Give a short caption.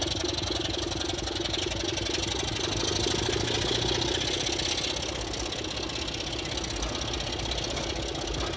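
British Rail Class 27 diesel locomotive 27 036, its Sulzer six-cylinder engine running steadily.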